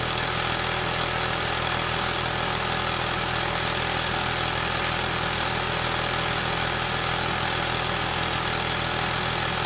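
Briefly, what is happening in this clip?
Industrial sewing machine running steadily at speed.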